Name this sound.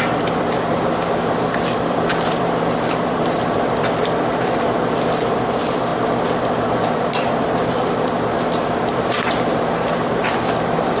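grill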